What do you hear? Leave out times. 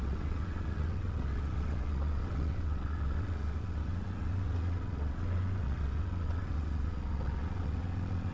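ATV engine running at a steady, even speed as the quad rolls along a rough trail, with no revving up or down.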